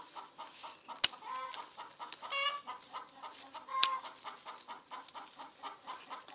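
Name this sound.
chicken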